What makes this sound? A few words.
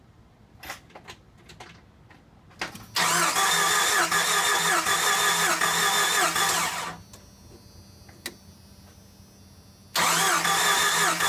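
car engine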